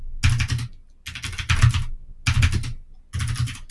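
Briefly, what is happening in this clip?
Typing on a computer keyboard: about five bursts of rapid keystrokes separated by short pauses.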